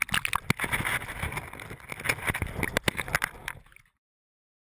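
Loud splashing and sloshing of water close to the microphone, mixed with sharp knocks and handling noise. It cuts off suddenly about four seconds in.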